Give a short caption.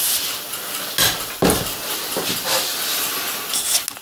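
Scattered light clicks and knocks of small items being picked up and set down on a worktable.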